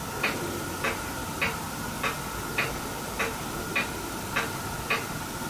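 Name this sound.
ticking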